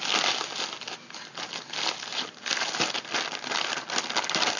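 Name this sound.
paper bag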